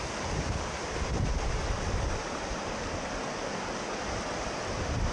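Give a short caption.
Shallow river rapids rushing steadily over cobbles and rocks, with wind buffeting the microphone in short low gusts.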